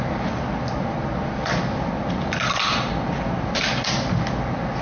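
Duct tape being pulled and torn by hand: several short, faint crackling rips, the loudest about halfway through.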